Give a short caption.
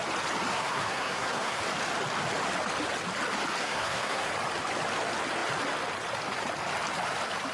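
Rushing water.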